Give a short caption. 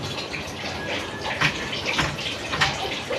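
Water running and splashing at a sink, with scattered light knocks and clicks.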